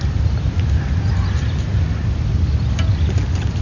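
Wind buffeting the microphone, a steady low rumble, with a few faint clicks from handling fishing tackle.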